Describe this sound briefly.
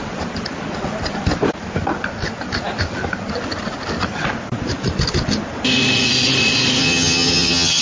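Wooden boards knocked and handled on a workbench, several sharp clacks.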